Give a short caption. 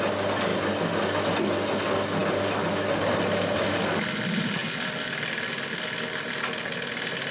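A 1964 Miele Automatic 416 front-loading washing machine running a wash.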